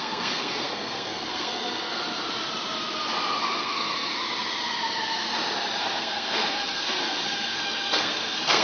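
An R160B Siemens subway train approaching through the tunnel, its rumble slowly building. Several whining tones from the Siemens traction motors slide down in pitch as it slows. Near the end there are two sharp clacks of wheels over rail joints, and a high steady squeal begins.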